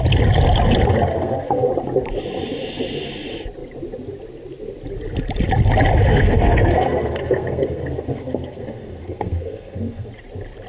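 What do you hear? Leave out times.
Scuba diver breathing through a regulator underwater: a short hissing inhale through the regulator.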